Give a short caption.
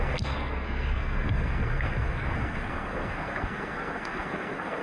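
Running water of a small, shallow stream, picked up through a GoPro's waterproof housing at and below the surface.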